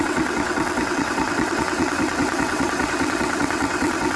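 Portable 12V/220V 300-bar PCP air compressor running under load while filling a high-pressure air bottle: a steady, fast, even pumping pulse of its piston.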